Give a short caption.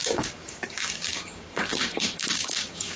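Mother cat licking and grooming a kitten close to the microphone: faint wet clicks and smacks of her tongue.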